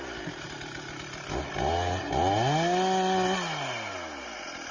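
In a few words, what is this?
chainsaw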